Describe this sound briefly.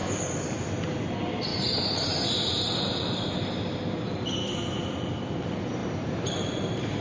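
Steady loud rumble in a large sports hall, with sneakers squeaking on the court floor a few times.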